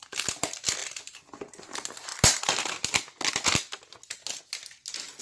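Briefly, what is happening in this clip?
A cardboard trading-card hanger box being handled and torn open: irregular crinkling and tearing of the packaging, with scattered sharp clicks and snaps.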